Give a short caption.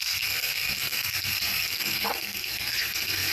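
Small onions and mustard seeds sizzling in hot oil in a steel kadai, with a metal spatula scraping and clinking against the pan as they are stirred.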